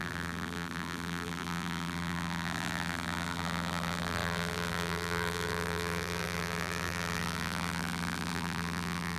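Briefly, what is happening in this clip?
Small engine of a two-wheel walking tractor pulling a cart, running steadily and growing gradually louder as it approaches.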